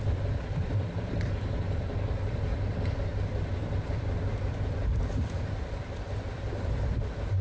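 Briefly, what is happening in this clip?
Light dump truck's engine running steadily with the tipper bed raised after dumping a load of sand.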